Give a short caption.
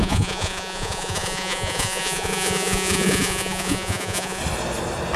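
Walkera F210 racing quadcopter flying.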